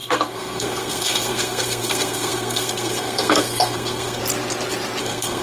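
Sharp clicks of a small aluminium soda can's pull tab just after the can is cracked open, then a few light crinkles of plastic wrap about three and a half seconds in as a wrapped burger is picked up, over a steady low hum.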